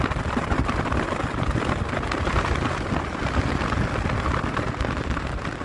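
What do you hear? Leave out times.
Road and wind noise of a moving car, with wind buffeting the microphone.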